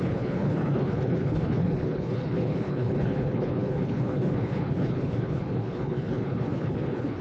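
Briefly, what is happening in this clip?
Car engine and road noise heard from inside the cab while driving on a paved road.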